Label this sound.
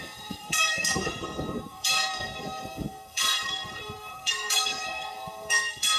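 church bell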